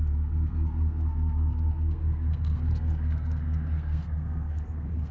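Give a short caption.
A motor vehicle engine idling.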